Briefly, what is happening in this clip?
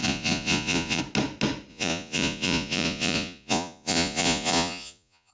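Steel hammer tapping a pin punch to drive a retaining pin out of the leadscrew collar on a milling machine, with a short metallic ring after each blow.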